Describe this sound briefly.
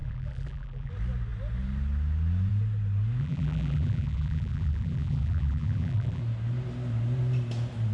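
Humvee's diesel V8 engine working up a steep dirt climb, its revs rising and falling several times.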